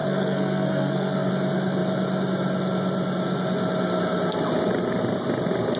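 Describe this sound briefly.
Cessna 206's single piston engine and propeller running, heard from inside the cockpit during the approach, flare and landing roll, at reduced landing power. The engine note steps to a different pitch a couple of times as the power setting changes.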